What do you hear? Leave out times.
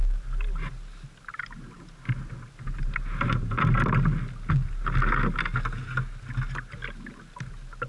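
Handling noise in a small open boat: irregular knocks and rustling as gear and a large fabric bag are shifted against the hull, over water movement and a low rumble of wind on the microphone.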